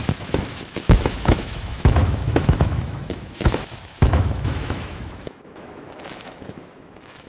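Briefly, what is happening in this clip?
Fireworks going off: a rapid, uneven series of booms and bangs.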